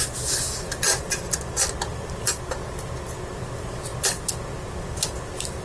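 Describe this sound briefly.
Irregular light clicks and taps of a PCIe network card and the server's metal riser cage knocking together as the card is worked into its slot, a few sharper clicks among them, over a steady low hum.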